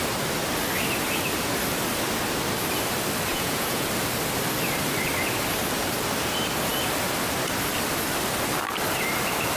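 Steady background hiss with faint, scattered bird chirps, and one sharp click about eight and a half seconds in.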